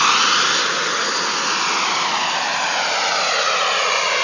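Turbine of a radio-controlled Boomerang model jet at take-off power as the jet lifts off past the runway edge. It is loudest just after the start, its pitch dropping as it goes by, then runs at a steady rushing level as the jet climbs away.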